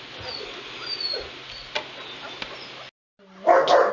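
Two-week-old White Shepherd puppies squeaking and whimpering faintly, then a brief moment of silence about three seconds in followed by a loud puppy whimper near the end.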